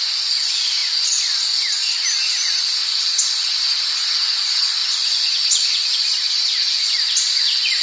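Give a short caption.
Nature ambience: a steady high-pitched insect drone, with short rapid trills and high chirps coming and going over it.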